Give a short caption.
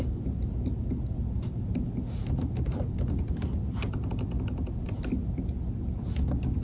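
Typing on a computer keyboard: irregular runs of key clicks over a steady low hum.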